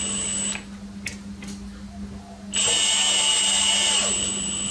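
Cordless drill turning the lathe top slide's feed screw through an extension shaft, powering the top slide feed. It gives a steady high whine that drops away for about two seconds, comes back louder for about a second and a half, then settles back to its steady level.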